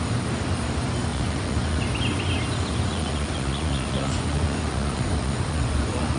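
Steady low outdoor background rumble, with a few faint high chirps between about one and a half and four seconds in.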